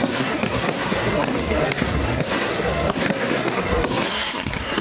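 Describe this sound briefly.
Fireworks display in a dense barrage.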